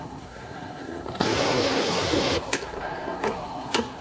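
Steam engine of a paddle steamer hissing out steam in a burst of about a second, then a few sharp metallic clanks over a faint steady tone. The engine is being stopped over a crank that has overheated and seized.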